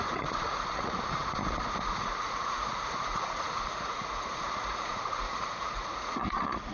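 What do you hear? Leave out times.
Shallow riffle of a small river flowing steadily.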